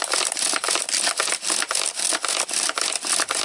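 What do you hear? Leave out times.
Bow drill in use: a wooden spindle grinding in a wooden hearth board, capped by a high-carbon steel belt-buckle bearing block.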